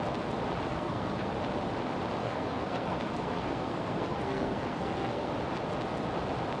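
Steady gymnasium room noise: an even hiss with no distinct sounds standing out.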